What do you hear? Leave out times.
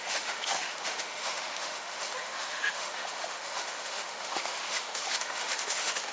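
A horse's hoofbeats in soft sand arena footing, with indistinct voices in the background.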